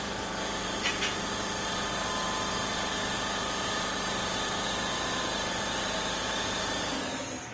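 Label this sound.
motor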